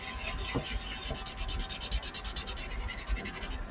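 Paper blending stump rubbing in small circles over graphite shading on sketchbook paper: a quick, steady rhythm of faint scratchy strokes that stops just before the end, smoothing the pencil strokes into even tone.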